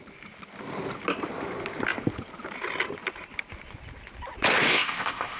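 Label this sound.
shotgun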